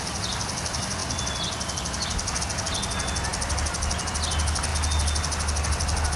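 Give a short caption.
Freight train cars rolling past.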